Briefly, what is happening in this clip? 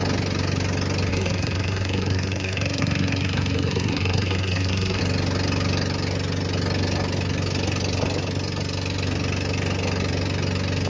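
Engine of a motorized outrigger boat (bangka) running steadily under way, a low, even drone that holds the same pitch and level throughout.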